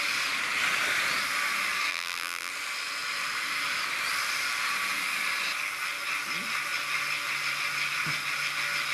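Micro 1/24 RC buggy's 5000 kV 130-class electric motor and gears running as it drives over a concrete floor: a steady hissing whirr with a faint high whine that comes and goes.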